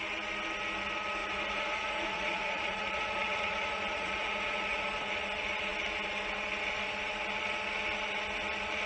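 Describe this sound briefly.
Chimera 7 long-range FPV quadcopter's motors and propellers running in a steady climb: a constant hum and whine of several held tones over a hiss.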